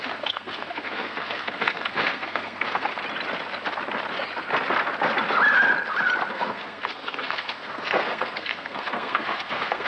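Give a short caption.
A bullock team hauling a wooden dray: a steady, busy clatter of hooves and the cart rattling over rough ground, with a few short high squeaks now and then.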